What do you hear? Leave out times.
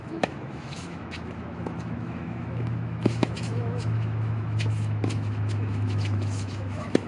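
Tennis rally on a hard court.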